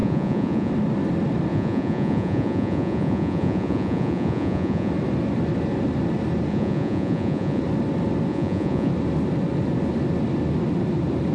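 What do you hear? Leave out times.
Loud, steady cabin noise of a jet airliner climbing after takeoff, heard from a seat over the wing: engine drone and rushing air, with a faint steady whine on top.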